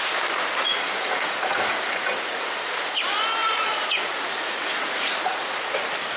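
A single bleat from a goat or sheep about two and a half seconds in, short and curving in pitch. A few light clicks and knocks sound around it, the sharpest near one and a half seconds in.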